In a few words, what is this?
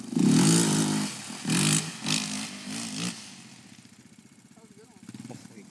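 ATV engine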